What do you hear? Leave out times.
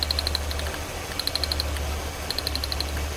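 Ford Taurus 3.0L V6 idling while a test light is touched to its waste-spark ignition coil towers.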